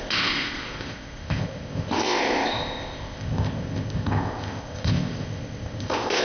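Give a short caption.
Squash rally.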